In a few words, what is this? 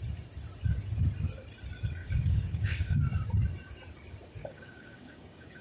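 insects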